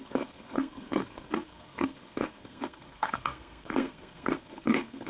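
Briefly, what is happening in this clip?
Close-up crunching of a hard, crumbly chalk bar moulded like a chocolate bar: a few sharp snaps as pieces are bitten off.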